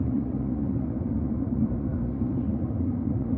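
Steady low rumbling background noise, even throughout, with no distinct events.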